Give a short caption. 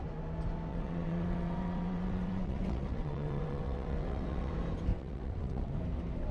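Mitsubishi Lancer Evo 6's turbocharged four-cylinder engine heard from inside the rally car's cabin on a special stage, revving up and dropping back again and again as the driver works through the gears, with occasional sharp clicks.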